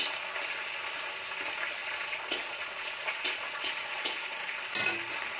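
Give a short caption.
Whole spices (dried red chillies, bay leaves, cinnamon, cloves and cumin) sizzling and crackling in hot oil in a metal kadai, the tempering stage of a masala. They are being stirred with a metal spatula, giving scattered sharp clicks and scrapes against the pan over the steady sizzle.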